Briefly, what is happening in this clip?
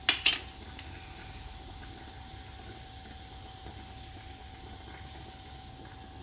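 Beef mince sizzling in a non-stick frying pan and stirred with a silicone spatula.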